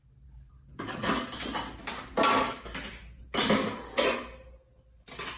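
Dishes and kitchenware clattering and clinking as they are moved and set into dishwasher racks: a run of knocks starting about half a second in, loudest about two seconds in.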